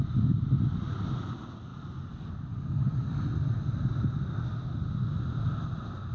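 Airbus A320 airliner's jet engines running with a steady rumble and a thin whine as the jet rolls along the runway on its landing roll-out.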